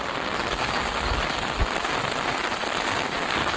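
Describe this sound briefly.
Rain falling onto flooded paving and standing water, a steady dense hiss of pattering drops.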